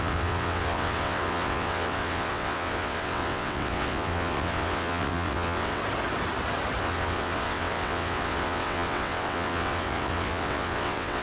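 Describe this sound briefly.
Heavy tropical rain falling steadily through forest, a dense even hiss.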